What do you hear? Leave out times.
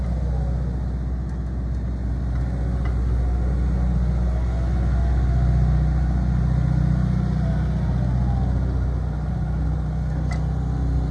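Hyundai Robex 14-ton excavator's diesel engine idling with a steady low hum.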